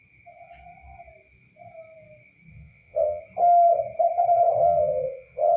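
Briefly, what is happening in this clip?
Derkuku (spotted dove) cooing: a phrase of several low notes.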